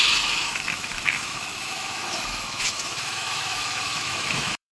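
Yamaha YBR125 motorcycle rolling slowly, heard faintly under a steady hiss, with a few light clicks; the sound cuts off near the end.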